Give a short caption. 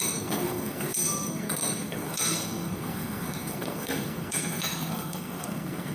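Sharp metallic clinks of steel tools and parts on a lathe's cast-iron compound slide as it is taken off.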